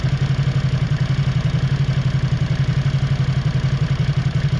Sound effects > Other mechanisms, engines, machines
puhelin clip prätkä (12)
Description (Motorcycle) "Motorcycle Idling: distinctive clicking of desmodromic valves, moving pistons, rhythmic thumping exhaust. High-detail engine textures recorded from close proximity. Captured with a OnePlus Nord 3 in Klaukkala. The motorcycle recorded was a Ducati Supersport 2019."
Ducati, Motorcycle, Supersport